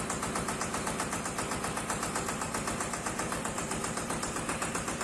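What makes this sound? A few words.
tractor engine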